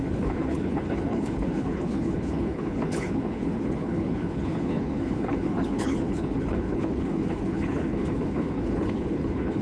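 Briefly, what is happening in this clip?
Inside the cabin of a Boeing 737-800 taxiing on the ground: a steady loud rumble from the airframe and wheels rolling over the taxiway, with the CFM56 engines at low power giving a steady whine.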